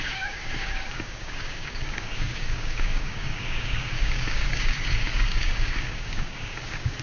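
Wind rumbling over a helmet-mounted camera as a mountain bike runs fast down a dirt trail, with a steady hiss of tyres on dirt and a few small knocks from the bike.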